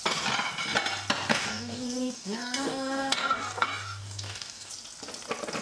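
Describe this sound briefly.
Fried eggs sizzling in hot oil in a frying pan, a steady crackling hiss.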